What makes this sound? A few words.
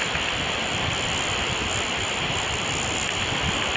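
ambience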